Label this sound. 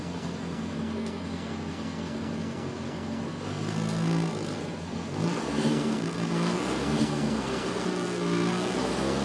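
car engine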